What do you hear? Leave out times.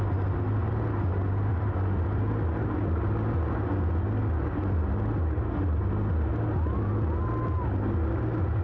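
Scania 112H's compound twin-turbo diesel engine held at high revs during a burnout, with the rear tyres spinning on the asphalt.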